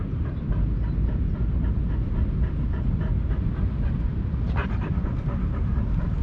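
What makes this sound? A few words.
dog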